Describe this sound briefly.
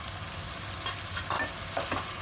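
Chicken in a yogurt masala frying in a pan while it is stirred.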